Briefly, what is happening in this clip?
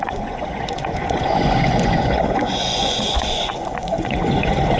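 Scuba diver breathing through a regulator underwater. Each breath in brings a short hiss, and each breath out brings a longer gurgling rush of bubbles, about seven breaths in all at an even pace.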